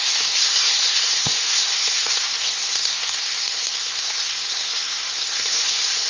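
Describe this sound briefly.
Food frying in a hot pan: a steady sizzle.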